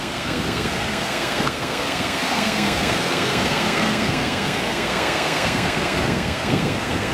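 Ocean surf breaking and churning in a steady rush, with wind buffeting the microphone.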